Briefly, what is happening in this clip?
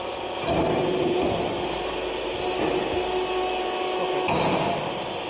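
Ruffinatti IM70 sugar-mass kneader running empty.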